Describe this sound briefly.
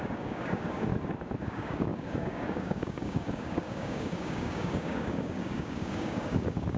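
Sea surf breaking on a rocky shore: a continuous wash of waves that swells and eases as each breaker comes in, with wind buffeting the microphone.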